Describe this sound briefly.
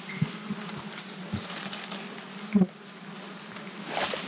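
An insect buzzing close by, a steady drone. A few sharp knocks.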